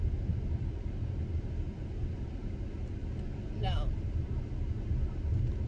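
Steady low road and engine rumble heard from inside the cabin of a car driving along a highway.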